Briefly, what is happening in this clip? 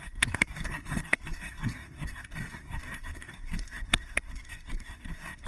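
Footfalls of a person running or hiking fast down a dirt trail, picked up through a chest-mounted GoPro Hero 2 that jostles with each step.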